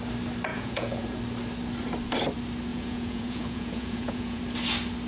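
Wooden bench vise being screwed tight by hand to press a friction ring into a differential clutch plate. The vise handle and screw give scattered clicks and creaks, with a short rasp near the end, over a steady low hum.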